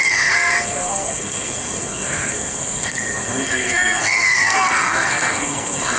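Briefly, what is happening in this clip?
Crows cawing several times, in short separate calls, over a faint steady high-pitched whine.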